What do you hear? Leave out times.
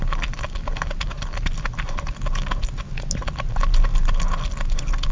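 Close-miked chewing of spicy stir-fried pork intestines (gopchang).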